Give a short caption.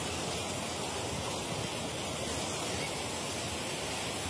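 Steady rush of river water pouring over shallow white-water rapids, an even roar with no breaks.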